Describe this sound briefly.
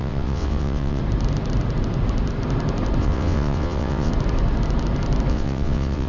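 Steady rumble of a moving car's tyres and engine, heard from inside the cabin.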